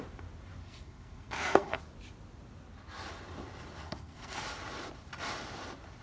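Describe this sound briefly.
Snow shovel scraping and pushing icy snow across pavement in irregular strokes.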